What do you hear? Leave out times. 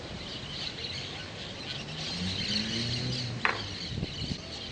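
Birds chirping steadily in the background, with a few sharp knocks of a skateboard being handled and set down.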